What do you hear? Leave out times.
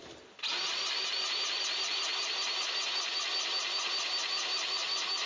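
Powered grease gun running with its coupler on a grease fitting, a steady motor whine with a fast, even pulse of the pump as grease is forced into the fitting.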